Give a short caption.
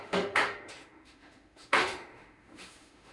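Metal clanks, knocks and rattles of a small metal-cutting bandsaw being handled and adjusted by hand, its motor not running.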